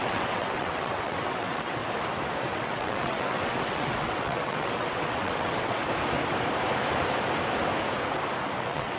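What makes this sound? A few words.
ocean waves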